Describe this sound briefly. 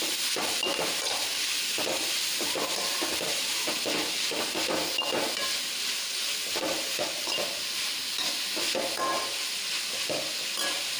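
Cauliflower sizzling as it fries in a metal wok while a perforated metal ladle stirs it, scraping and knocking against the pan over and over.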